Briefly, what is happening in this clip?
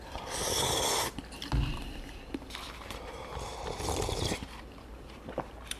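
Close-miked eating of kimchi cup ramen.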